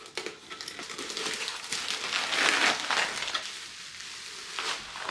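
Potting soil crunching and rustling as it is handled and loosened while a monstera is repotted, a dense crackle of small grainy clicks that is loudest about two and a half seconds in.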